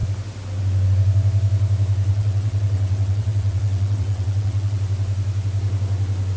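Low-pitched tuning forks ringing right at the microphone: a steady low hum with a fast, even wavering. It dips about half a second in, swells back and rings on, with a faint higher overtone above it.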